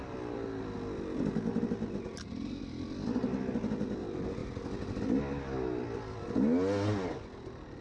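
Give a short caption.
250 two-stroke dirt bike engine being ridden, its revs repeatedly climbing and falling as the throttle is worked.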